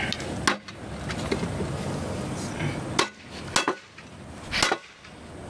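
Hammer blows on the face of a three-piece alloy wheel, knocking the face out of its barrel. There are four sharp strikes, each with a brief ring: one early, then three in the second half, two of them close together.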